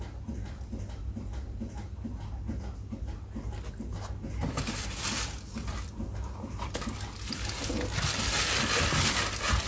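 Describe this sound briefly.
Tissue paper crinkling and a cardboard shoebox being handled as a shoe is set back in the box and the lid closed. The rustling comes in bursts that grow louder.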